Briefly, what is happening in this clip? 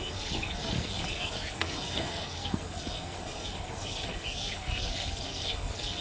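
Outdoor natural ambience.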